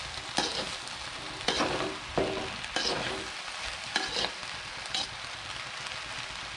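Fried rice sizzling in a wide metal pan while a metal spoon stirs it. The spoon scrapes against the pan about once a second over a steady sizzle.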